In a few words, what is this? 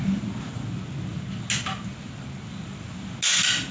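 blowpipe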